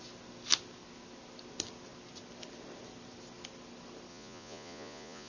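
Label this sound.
letter stickers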